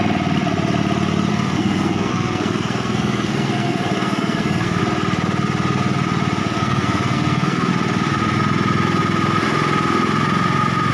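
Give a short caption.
Small engine of a BRRI hydrotiller running steadily under load as it tills a flooded, muddy paddy field.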